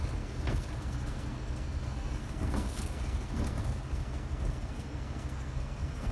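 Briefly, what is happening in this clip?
Scania DC9 nine-litre five-cylinder diesel of a double-decker bus, heard from the upper deck while under way. The engine note rises and falls as the bus accelerates and the ZF automatic gearbox changes gear.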